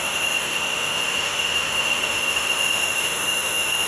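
Tropical forest insects calling in a steady, unbroken high-pitched chorus, with a second, lower steady tone running beneath it.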